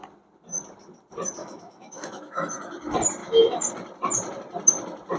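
Cloth fabric rustling and rubbing as a folded suit piece is handled and shaken open. Faint, short, high chirps repeat through it.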